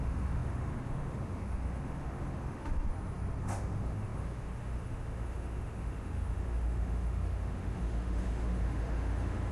Macuhova ulica, Maribor, Slovenia - corners for one minute
one minute for this corner - macuhova ulica, parking
8 August 2012